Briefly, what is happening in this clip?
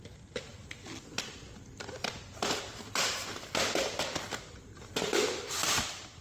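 VHS tape cassettes and their plastic cases being handled, giving irregular clicks and knocks with some rustling.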